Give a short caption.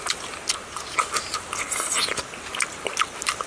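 Close-up eating sounds of a person biting, sucking and chewing meat off a piece of steamed turtle held to the mouth: many sharp wet clicks and lip smacks, with several short slurps.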